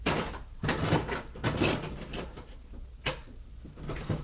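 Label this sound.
object handling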